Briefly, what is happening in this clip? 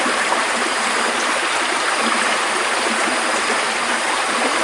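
Steady rush of flowing water, like a stream, with no change in level.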